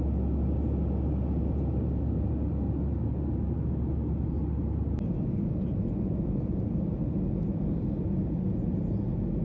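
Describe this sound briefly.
Boeing 737-900ER cabin noise in flight: the steady low rumble of the jet engines and airflow over the fuselage.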